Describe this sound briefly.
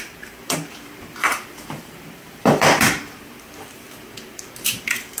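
Eggs being cracked one after another against a stainless steel mixing bowl: a few sharp taps.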